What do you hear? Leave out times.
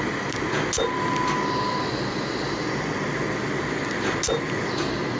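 Medical laser unit running with a steady fan hum.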